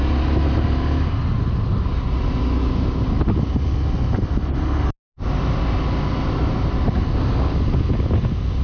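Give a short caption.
Small-displacement motorcycle engine running on the move, its pitch rising and falling as it accelerates and eases off, over a heavy low rumble.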